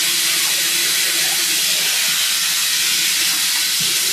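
Bathroom faucet running steadily into the sink, a constant even hiss of water.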